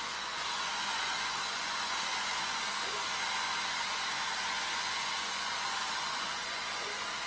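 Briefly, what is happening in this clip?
Braun Silencio 1250 hairdryer running steadily, an even rush of air with a faint high whine.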